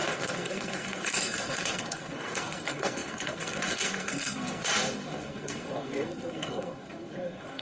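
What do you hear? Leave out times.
Steel swords and plate armour in a bout of armoured knightly combat.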